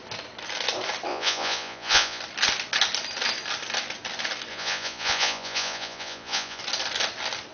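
Plastic 3x3x3 Rubik's cube being turned rapidly one-handed in a speedsolve: a fast, irregular clatter of clicking layer turns, with a few sharper clacks.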